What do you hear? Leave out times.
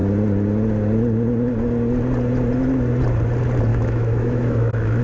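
Motorcycle engine running under way, its revs climbing and dropping back several times as it accelerates and changes gear, with a steady low engine note underneath.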